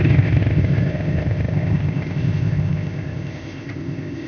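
An engine running, a steady low drone that gets quieter about three and a half seconds in.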